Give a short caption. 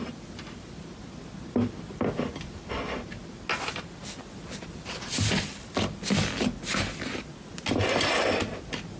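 Slime being pressed and squeezed by hand in a bowl, crackling and popping.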